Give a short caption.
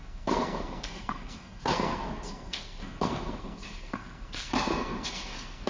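Tennis ball being struck by racquets and bouncing on the court in a rally.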